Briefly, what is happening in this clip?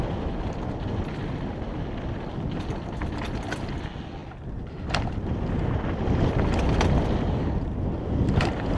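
Wind buffeting an action camera's microphone as a mountain bike rolls fast down a loose gravel dirt trail, with the rumble of the tyres on the ground and a few sharp clacks of the bike rattling over rocks.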